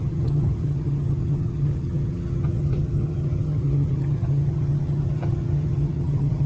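An excavator's engine running steadily with an unchanging low drone, with a few faint clicks over it.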